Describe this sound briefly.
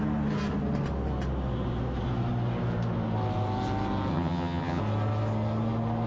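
Tuner race car's engine heard from inside the cabin, running hard. Its pitch climbs and falls again and again as the car accelerates and lifts around the oval.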